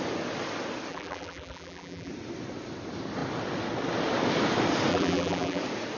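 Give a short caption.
Sea waves washing up the shore.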